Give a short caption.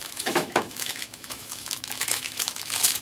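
Foil wrappers of Panini Mosaic Fast Break basketball card packs crinkling and tearing as they are handled and ripped open, in irregular bursts.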